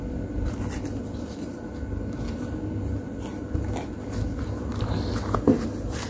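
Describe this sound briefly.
Spring-loaded metal puller pliers clicking and clacking as they are handled and their jaws opened and closed.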